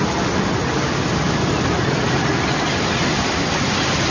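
Steady hiss of water spraying from sprinkler nozzles across solar panels, over a low rumble.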